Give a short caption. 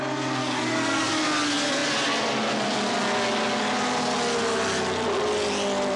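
A pack of Group C sports-prototype race cars running at racing speed, several engines heard at once with their notes rising and falling as the cars pass.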